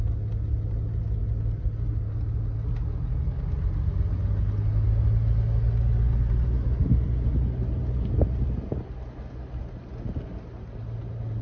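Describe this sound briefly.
Classic car running at low speed, heard from inside its cabin: a steady low engine hum with road noise.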